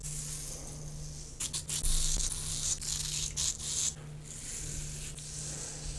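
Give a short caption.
Multi-blade cartridge razor scraping in short strokes over a lathered scalp.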